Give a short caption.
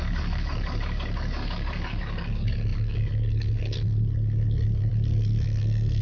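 International DT466E six-cylinder turbo diesel idling steadily.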